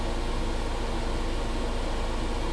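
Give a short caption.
2021 MAN Lion's City 12C EfficientHybrid bus running steadily: a low rumble under an even, fan-like rush with a few steady tones, no rise or fall in pitch.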